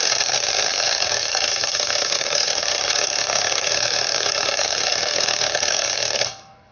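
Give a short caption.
Electric arc welding on the steel front leg of a Harley 45 springer fork.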